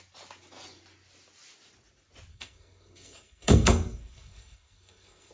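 A six-panel interior door is pushed open by hand, with a loud double thump about three and a half seconds in. Light knocks and rustles of handling come before it.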